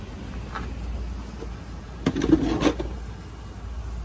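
A plastic engine cover being handled and set down: a short clatter of light knocks a little over two seconds in, over a steady low background hum.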